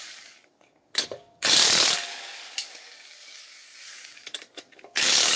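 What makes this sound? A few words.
impact wrench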